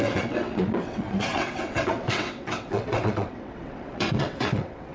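Pots and a pot lid clattering on the stove: a quick run of clinks and knocks for about three and a half seconds, then a few more knocks a little later.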